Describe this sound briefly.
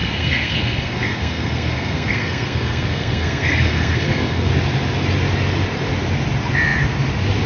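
Outdoor ambience: a steady low rumble.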